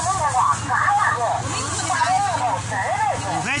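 Voices talking close by, over a steady low wind rumble on the microphone.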